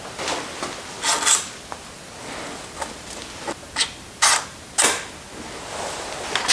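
Bicycle fork steerer and angle headset parts being fitted together by hand: a string of sharp clicks and short scraping rubs of metal and plastic parts, the loudest click about four and a half seconds in.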